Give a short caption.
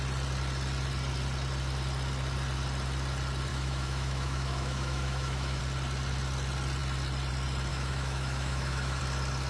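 Fire truck's engine running steadily at a fixed speed beside the hose lines, a constant low drone that doesn't change.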